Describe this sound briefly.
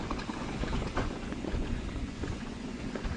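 Enduro mountain bike riding over rough trail ground: a steady rumble of tyres and rattle of the bike, with wind noise on the action-camera microphone.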